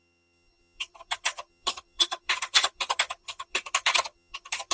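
Typing on a computer keyboard: after a short pause, a quick run of about twenty separate keystrokes as a short line of text is typed.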